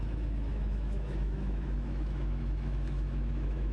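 Semi truck's diesel engine running steadily at low speed, heard from inside the cab as a loud, even low hum.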